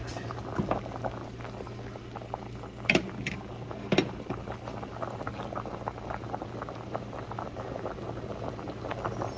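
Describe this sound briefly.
Pot of diced sweet potatoes in water at a rolling boil, bubbling and crackling steadily.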